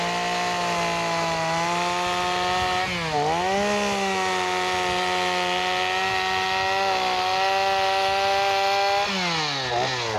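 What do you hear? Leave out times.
Two-stroke gasoline chainsaw running at high revs while carving into a log. Its engine note dips and climbs back again several times as it cuts.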